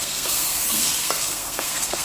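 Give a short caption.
Chopped onions, tomatoes, garlic, ginger and green chillies sizzling steadily in hot oil in a metal pot, stirred with a wooden spoon that scrapes and knocks against the pan now and then.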